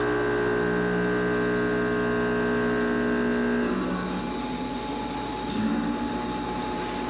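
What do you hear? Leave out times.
Face mill roughing a 1.2311 tool-steel block on an FPT Dino vertical CNC machining center's TVS spindle head: a 63 mm four-insert cutter at 900 rpm takes heavy 1.2 mm passes. It makes a loud, steady cutting drone with humming tones that shift abruptly several times.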